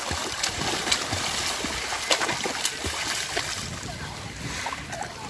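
Swimmers splashing and kicking at the surface of shallow sea water, a busy mix of small splashes and sloshing, with wind buffeting the microphone.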